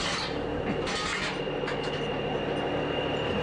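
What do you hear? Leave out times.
Diesel engine of a semi truck idling steadily.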